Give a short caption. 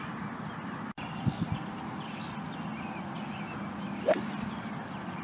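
Hybrid golf club striking a ball off the turf.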